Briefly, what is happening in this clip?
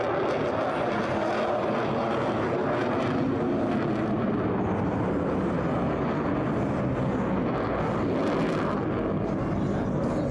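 Steady, unbroken jet noise from an F-22 Raptor's two Pratt & Whitney F119 afterburning turbofans as the fighter pulls a hard turn overhead and moves away.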